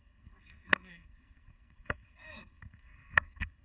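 Thrown clumps of snow striking the camera: four sharp knocks, the last two close together and loudest, with a few short wordless vocal sounds between them.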